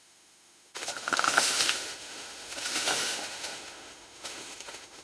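Dry leaves rustling and crunching, starting suddenly about a second in and dying away over the next few seconds, with a few small clicks near the end.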